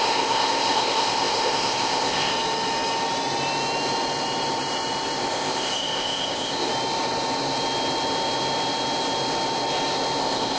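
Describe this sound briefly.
Aircraft engine running loudly, heard from inside the cockpit while taxiing.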